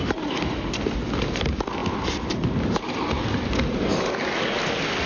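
Sharp racket-on-ball hits of a tennis rally over a murmuring indoor crowd, then the crowd breaks into steady applause about four seconds in as the point ends.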